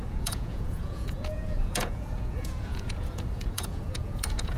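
Chess pieces being set down and chess clock buttons being pressed in a fast game: a few sharp clicks and taps a second or two apart, over a low steady rumble.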